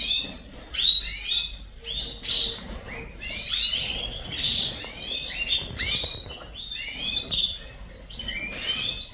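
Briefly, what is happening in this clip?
Many caged canaries and other finches chirping and calling at once in a breeding room: a dense, unbroken chatter of short high chirps.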